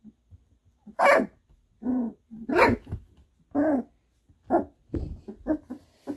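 Goldendoodle puppies about two and a half weeks old giving a string of short yips and barks while playing, roughly one a second. They are young pups just starting to find their voices.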